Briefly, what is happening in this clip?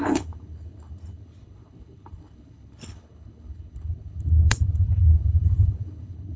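Close-up handling noise from hands and small tools working on a little zelkova bonsai: soft knocks and a brief rustle, with scattered sharp metallic clicks.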